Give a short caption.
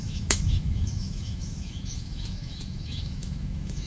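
Small birds chirping over a steady low rumble.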